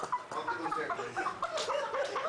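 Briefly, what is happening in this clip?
People laughing continuously, in quick repeated bursts.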